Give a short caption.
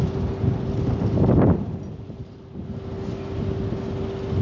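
Diesel engines of lattice-boom crawler cranes running steadily during a tandem lift, with a low rumble and a steady hum.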